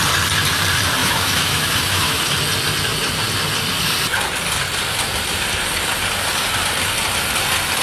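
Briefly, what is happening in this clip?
Hornby OO gauge GWR 2721 pannier tank model running with a train of freight wagons: a steady whir of the small electric motor and the wheels rolling on the track.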